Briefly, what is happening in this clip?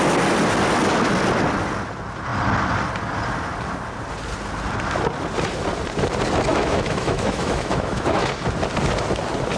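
Heavy storm surf breaking against a pier, a loud, dense wash of waves and wind.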